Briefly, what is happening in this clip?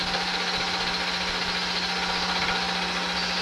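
Super 8 film projector running, a steady mechanical whir with a constant low hum that does not change.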